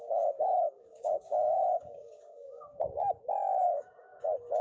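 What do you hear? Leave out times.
Spotted dove cooing over and over.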